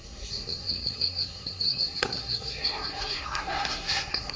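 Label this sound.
bird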